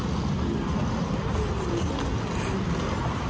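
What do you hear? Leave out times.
City street ambience: a steady low rumble of road traffic.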